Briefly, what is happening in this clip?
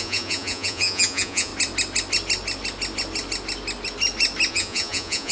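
Great spotted woodpecker nestlings begging from inside the nest hole.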